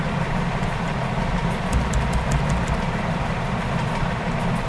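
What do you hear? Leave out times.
Steady low background rumble and hiss.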